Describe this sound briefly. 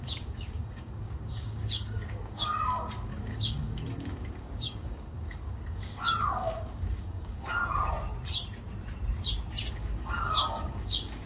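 House sparrows chirping at the feeders.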